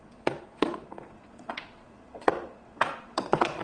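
Skincare bottles and jars knocking and clicking against each other and the plastic inside of a mini fridge as they are moved around: about ten sharp, uneven knocks.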